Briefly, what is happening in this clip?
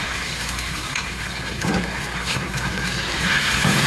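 Beaten egg sizzling in hot oil in a frying pan, with a few light taps of chopsticks against the pan.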